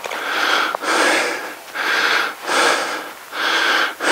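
A person breathing heavily and rhythmically while walking, about one breath a second.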